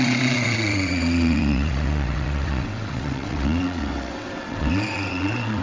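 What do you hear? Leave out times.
Suzuki Samurai's engine revving hard again and again under load as it claws up a steep muddy bank.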